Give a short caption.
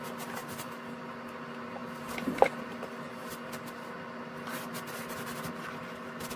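A tissue rubbing and wiping dirt off a black leather paddock boot, with many scattered light clicks and knocks as the boot is handled and turned. A faint steady hum runs underneath.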